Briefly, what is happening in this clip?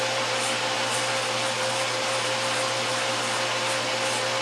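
1968 Kenmore top-loading washer running with a steady motor hum and whir, and a faint regular ticking over it.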